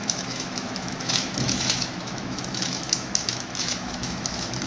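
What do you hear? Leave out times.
Plastic powder packet crinkling and crackling as it is squeezed and shaken to empty henna powder into a glass bowl, a dense run of small crackles over a steady low hum.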